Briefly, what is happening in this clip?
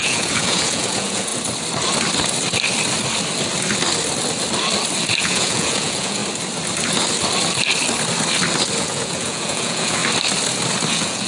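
HO-scale slot cars running laps on a plastic track at about half throttle.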